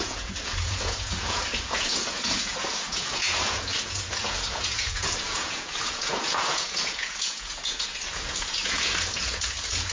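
Water in a mine tunnel: irregular drips and splashes, sharp and uneven, a fraction of a second to a second apart.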